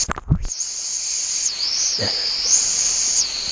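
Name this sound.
water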